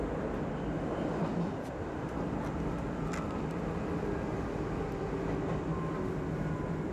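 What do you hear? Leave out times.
Izuhakone Railway 5000 series electric train running on the line, heard from inside the driver's cab: a steady hum and rumble of motors and wheels on rail, with a few sharp clicks.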